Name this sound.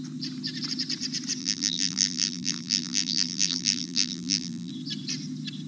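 bird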